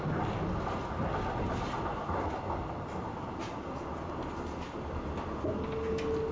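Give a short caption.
Cabin noise of a ČD class 814.2 RegioNova diesel railcar under way: steady diesel and running noise with sharp knocks of the wheels over rail joints.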